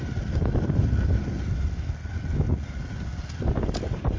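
Wind buffeting a phone's microphone: an uneven low rumble, with a few brief knocks from the phone being handled.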